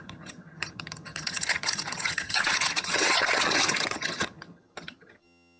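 Foil wrapper of a Pokémon booster pack crinkling and being torn open, the crackle building to its loudest a little past halfway and dying away about a second before the end.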